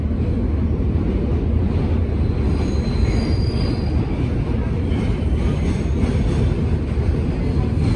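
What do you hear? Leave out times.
New York City R subway train running underground, heard from inside the car: a steady, loud rumble of wheels and running gear.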